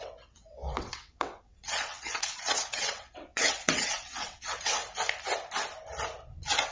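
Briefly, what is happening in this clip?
Metal spoon scraping and clinking against bowls while scooping crushed biscuit crumbs, a run of irregular scrapes with brief pauses.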